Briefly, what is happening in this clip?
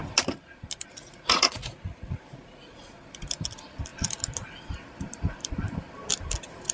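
Small plastic parts of a snap-together Panther tank puzzle model clicking, tapping and rattling against each other as they are fitted by hand. The light clicks come irregularly.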